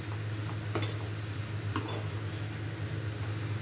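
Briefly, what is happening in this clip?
A metal spoon stirring and scraping a thick tomato and raw-banana curry in a metal pot, with irregular clinks and scrapes of spoon on metal and the curry sizzling. A steady low hum runs underneath.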